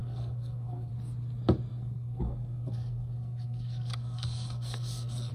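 Light paper handling as a folded index card is laid on a notebook page and pressed flat, with soft rustling, two short knocks in the second and third seconds, and a few faint ticks, over a steady low hum.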